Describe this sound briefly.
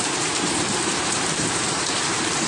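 Steady rain falling on wet paving and garden.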